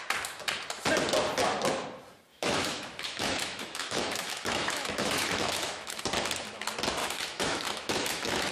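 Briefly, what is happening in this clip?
Step team stepping: rapid, dense stomps and claps in tight rhythm.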